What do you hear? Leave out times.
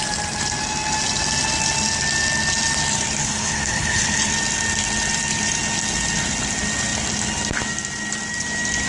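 Folding hand rail on top of a tank truck being raised by its powered drive.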